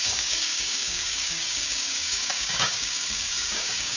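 Leftover rice, still partly frozen, sizzling in hot oil and onions in a wok, a steady hiss. A utensil knocks or scrapes against the pan now and then, once more sharply about three seconds in.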